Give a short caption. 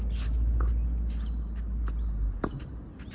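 Tennis racquets striking the ball during a rally.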